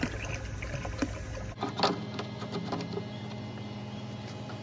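Water pouring and splashing from a jug into a bucket with a Sahara bilge pump running in it. Just under two seconds in, the pouring stops, a few sharp knocks follow, and the pump's steady hum is left.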